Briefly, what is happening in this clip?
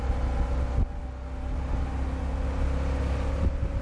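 Stock car race engine running hard, heard from inside the cockpit as a loud, heavy rumble.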